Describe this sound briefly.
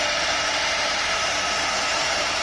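CNC router spindle running steadily with a fine bit carving a relief pattern into a wooden panel: a constant high whine over cutting noise.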